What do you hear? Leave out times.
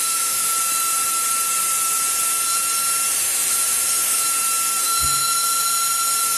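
Handheld wood router milling a hole to size in birch plywood, with a shop vacuum drawing the chips away through the pilot hole: a steady whine over a hiss.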